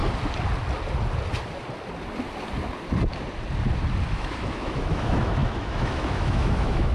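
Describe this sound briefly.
Wind buffeting the microphone over the wash of surf.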